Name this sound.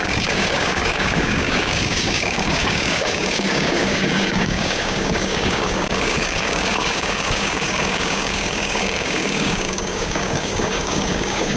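wind noise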